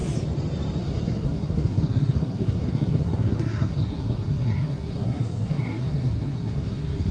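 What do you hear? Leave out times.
Steady, fairly loud low rumbling background noise.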